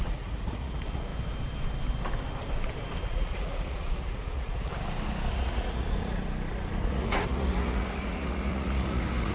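Steady low outdoor rumble with a faint hiss above it and one sharp click about seven seconds in.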